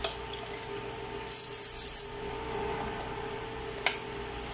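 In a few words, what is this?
aerosol spray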